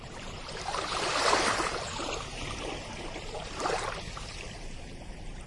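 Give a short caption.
Ocean waves washing onto a beach.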